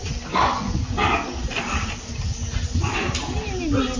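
Several short animal cries, the loudest about half a second in, with a person's voice gliding in pitch near the end.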